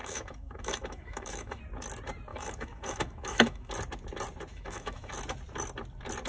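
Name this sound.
ratchet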